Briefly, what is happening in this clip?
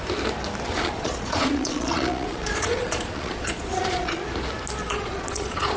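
Close-miked chewing of a handful of rice and meat.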